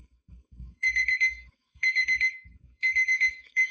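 Countdown timer going off: quick high beeps in groups of four, one group each second, starting about a second in. It marks the end of the one-minute-30-second timed work period.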